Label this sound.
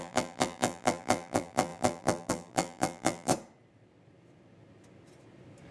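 hammer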